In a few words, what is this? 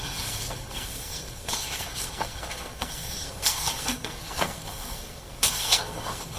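book pages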